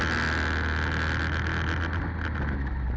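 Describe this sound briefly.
Go-kart engine running hard through a lap, its pitch rising and falling with the corners and straights over a heavy low rumble.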